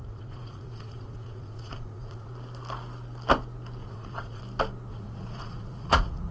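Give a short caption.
Fluffy slime being kneaded and pressed by hand on a board, giving sharp wet pops and slaps, about five loud ones spread through, over a steady low hum.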